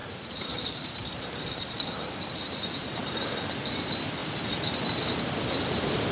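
Insects chirping steadily in the summer grass, a high, fluttering trill, with one sharp click near the end.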